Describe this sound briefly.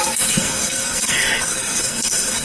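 A utensil scraping and knocking against a frying pan as chopped fish fingers are scraped out into a ceramic baking dish.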